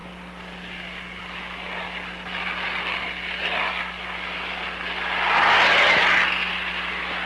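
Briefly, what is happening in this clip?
Skateboard wheels rolling fast over pavement: a rushing roar that builds and swells into several loud pass-bys.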